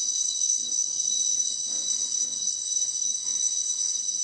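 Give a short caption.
Arduino-driven piezo buzzer sounding one continuous high-pitched tone. It is the smoke alarm, set off by incense smoke reaching the MQ2 gas sensor past its set threshold.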